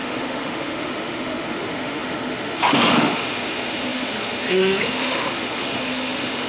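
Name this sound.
gas stove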